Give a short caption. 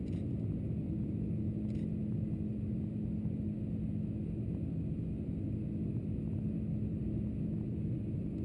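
Boeing 747-400's General Electric CF6-80C2 turbofan engines running steadily at climb power after takeoff, heard inside the cabin over the wing as a loud, low, unbroken drone with a steady hum.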